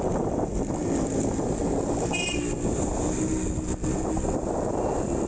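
Yamaha RX100's two-stroke single-cylinder engine running steadily as the motorcycle rides slowly along. A short high-pitched tone sounds about two and a half seconds in.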